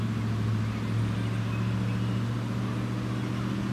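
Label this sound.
motor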